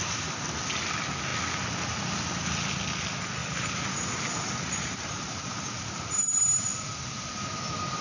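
Convoy of trucks and cars passing on a wet road: steady engine and tyre noise, with a brief louder burst about six and a half seconds in.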